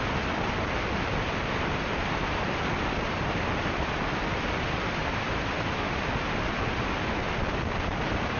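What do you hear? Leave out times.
Large sawmill band saw cutting lengthwise through a teak log: a steady, even rush of sawing noise.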